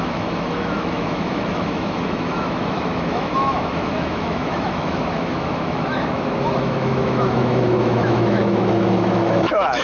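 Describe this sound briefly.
Motorcycle engines running steadily at idle, with voices chatting over them.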